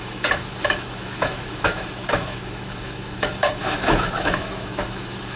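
Chicken pieces being stirred in a frying skillet: a utensil clicks and scrapes against the pan about twice a second, with a cluster of clicks about four seconds in, over a steady sizzle.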